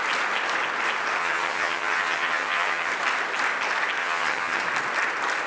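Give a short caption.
Audience applauding.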